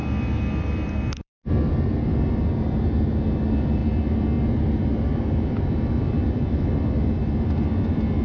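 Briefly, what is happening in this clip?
Airbus A321-211 cabin noise from a window seat over the wing during the climb after takeoff.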